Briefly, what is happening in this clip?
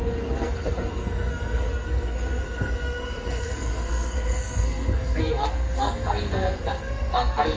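JR 209 series 500-番台 electric train accelerating from a stop, heard from inside the passenger car.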